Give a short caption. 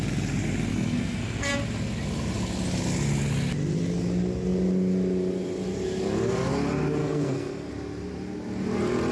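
A line of motorcycles, among them a three-wheeled roadster, riding past one after another, their engines revving up and dropping as each passes through the bend.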